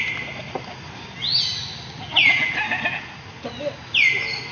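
A bird calling repeatedly outdoors, about four times: each call is a short, high note that drops quickly in pitch and then holds briefly.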